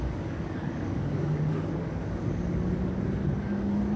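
Hong Kong Light Rail Phase III light rail car running, heard from inside: a steady low rumble, with a motor whine that rises in pitch from about a second in as the car picks up speed.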